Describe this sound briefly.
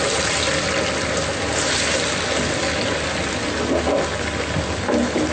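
Hot oil sizzling and bubbling as slices of rice-flour dough (moshlai pitha) deep-fry in a pan.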